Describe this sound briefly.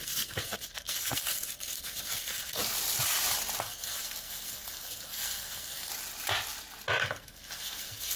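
Plastic zip-lock bag, baking paper and disposable plastic gloves crinkling and rustling as frozen paste pieces are handled, with many small knocks.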